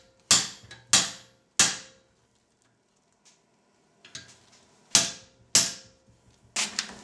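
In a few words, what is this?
hammer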